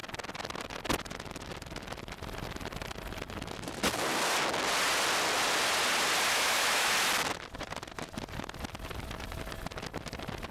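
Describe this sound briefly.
Helicopter in flight heard from an open doorway: steady engine and rotor noise with wind rushing over the microphone.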